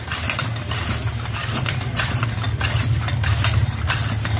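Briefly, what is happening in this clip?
Floor hand pump being worked to inflate a car tire on a steel wheel: a quick, repeated series of sharp clicks from the pumping, over a steady low hum.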